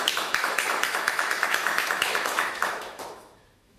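Audience applauding, many hands clapping quickly, the applause dying away about three seconds in.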